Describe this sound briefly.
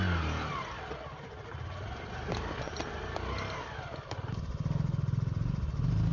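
Small single-cylinder motorbike engines on a dirt trail.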